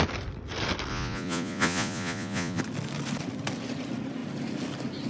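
Clear plastic wrapping crinkling and rustling as it is cut open and pulled off a new kayak, with irregular crackles and a few sharp snaps, the loudest near the start, about two seconds in and a second later.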